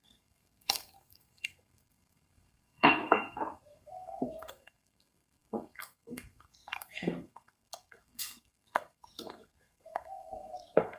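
A spoon stirring thick tomato ketchup in a cooking pot while cornflour slurry is mixed in to thicken it. It sounds as faint, irregular wet squelches, with occasional clinks of the spoon against the pot.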